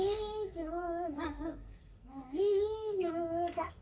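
A young girl singing a short tune in two held phrases, each about a second and a half long, with a brief break between them.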